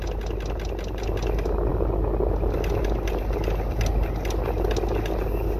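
Rapid, irregular clicking from behind the dashboard of a 2006 Lexus RX400h with the climate control in floor mode, over a steady hum. The owner takes it for a failing climate-control servo motor that drives the ventilation doors (blend door actuator).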